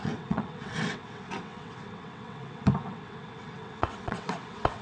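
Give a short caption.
Serrated stainless bread knife sawing back and forth through the crust of a savoury loaf cake on a wooden cutting board, a run of scraping strokes.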